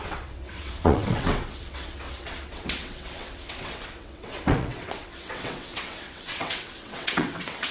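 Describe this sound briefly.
Household knocks and thumps, about half a dozen spread out.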